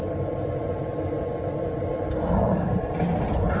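Steady hiss and hum of radio gear, with a steady mid-pitched tone coming on near the end.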